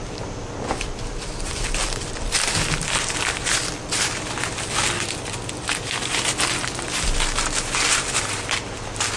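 Dry husks being peeled and torn off an ear of popcorn corn: an irregular run of crisp crinkles, rustles and tearing crackles.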